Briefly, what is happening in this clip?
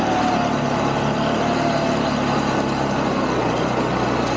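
ATV engine running steadily in low gear as the quad climbs through snow, its pitch rising and falling a little with the throttle.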